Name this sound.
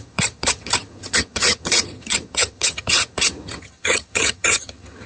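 nail file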